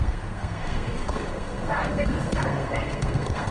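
Computer keyboard keystrokes: a handful of separate sharp clicks, the loudest about two and a half seconds in, over a low murmur of background voices.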